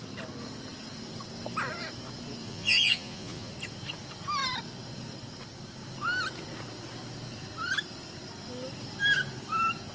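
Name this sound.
animal calls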